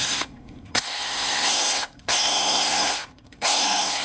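Electric drill boring a hole in a wooden board for a wire, run in four short bursts, the motor whining up to speed and winding down each time.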